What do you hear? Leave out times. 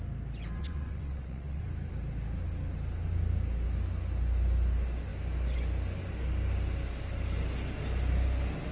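Low rumble that swells and fades in slow waves, with a few short, faint chirps from budgerigars over it.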